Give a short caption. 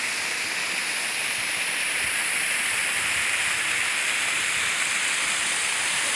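Steady rush of water from a waterfall and a swollen, muddy river pouring over rocks.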